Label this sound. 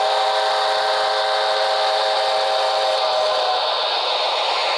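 model train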